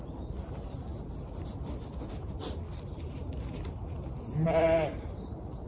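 A Zwartbles sheep bleats once, a short wavering call about four seconds in, over a steady low rumble.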